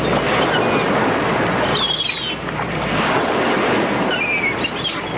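Ocean surf washing in and out in swells, with a few short high chirps over it.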